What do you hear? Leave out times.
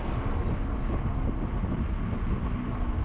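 Wind rumbling on the microphone of a moving bicycle: a steady, loud low rumble.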